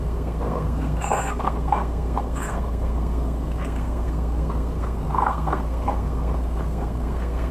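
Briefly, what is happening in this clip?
Rice stick noodles being slurped and chewed.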